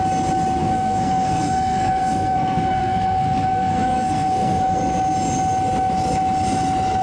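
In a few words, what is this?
level crossing alarm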